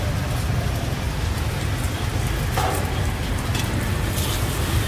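Food market ambience: a steady low rumble with scattered clicks and knocks over it.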